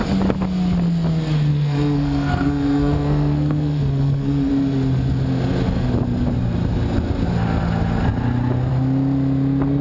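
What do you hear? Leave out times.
A race car's engine heard from inside the cockpit on track.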